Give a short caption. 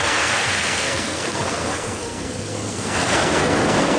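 Sea waves breaking and washing up the beach in two surges.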